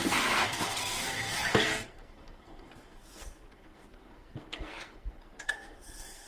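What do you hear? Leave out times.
Workshop handling noises.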